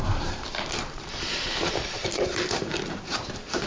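Sealed cardboard shipping box being torn open by hand: cardboard and paper tearing and crinkling, with a cluster of sharp cracks and snaps a little past the middle.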